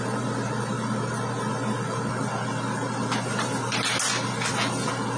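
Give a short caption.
Steady electric hum of a running kitchen appliance.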